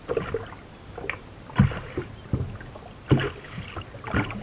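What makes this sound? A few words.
boat hull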